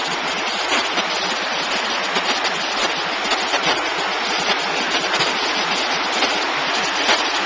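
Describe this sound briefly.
Brook at flood stage, white water rushing steadily.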